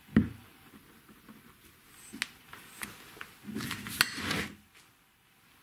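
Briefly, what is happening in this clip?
Steel shock absorbers rolling and knocking on a plywood workbench.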